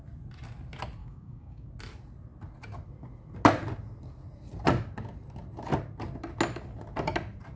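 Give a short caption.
Scattered clicks and taps of the body clips being pulled and the plastic body shell of an RC nitro buggy being handled and lifted off its chassis.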